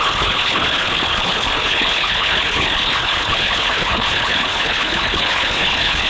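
Ford 7.3 L Powerstroke turbo-diesel V8 idling steadily, heard close up in the open engine bay.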